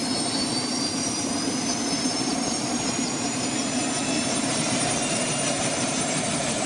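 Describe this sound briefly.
Allison Model 250 (T63) turboshaft display engine, a sectioned unit, spinning up.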